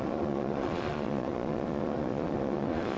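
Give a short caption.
Gas-fired glory hole burner and hot-shop fans running, a steady rushing noise with a constant low hum under it, while glass is reheated in the furnace mouth.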